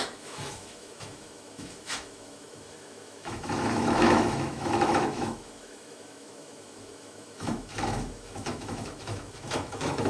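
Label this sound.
handsaw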